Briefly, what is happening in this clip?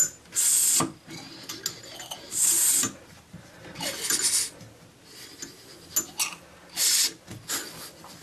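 Hand-turned cast-iron model steam engine puffing air out of its cylinder ports with each piston stroke.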